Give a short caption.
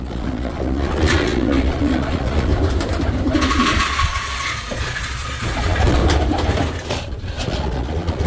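Homing pigeons cooing.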